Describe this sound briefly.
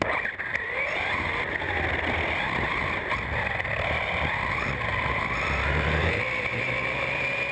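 Electric RC car's brushless motor whining, its pitch rising and falling with the throttle, over a low rumble of tyre noise, picked up by a camera mounted on the car.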